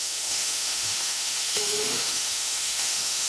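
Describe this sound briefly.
Prawns and chopped garlic sizzling in hot oil and butter in a frying pan on high flame, stirred with a metal spoon that scrapes and clicks against the pan a few times.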